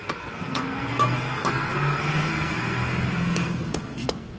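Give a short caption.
Sharp taps and knocks at irregular intervals, a dozen or so, some of the early ones with a short metallic ring: a hand tool tapping at the base of a precast concrete post as it is set in place.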